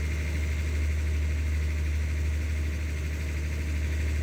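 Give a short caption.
Steady low diesel hum of a stationary passenger train idling at the platform, with a faint steady high whine above it.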